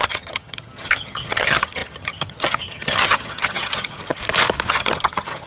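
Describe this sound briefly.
Papery sheaths being torn and peeled by hand from a fresh bamboo shoot, a run of irregular crackling and ripping bursts.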